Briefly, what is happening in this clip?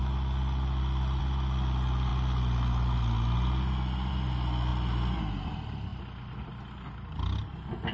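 Kubota M6040 SU tractor's four-cylinder diesel engine running under load as it pushes soil with its front blade, its note easing off and picking up again a few times. A single sharp knock late on.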